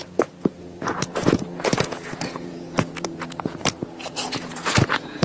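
Irregular sharp knocks and taps, about eight over a few seconds, the loudest about one and a half seconds in and at three seconds.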